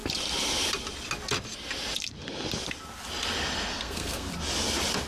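China crockery clinking: plates knocking against each other and the wire shelving as they are picked up and turned over, with a string of sharp, irregular clicks over a steady rustle.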